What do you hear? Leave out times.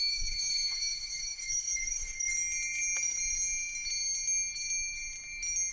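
Japanese furin wind chimes (Myōchin iron fire-chopstick chimes, Nanbu cast-iron bells, Nousaku bells and a sanukite stone chime) ringing together in the breeze. Strikes come at irregular moments and their clear, high tones overlap and sustain, with a faint low rumble underneath.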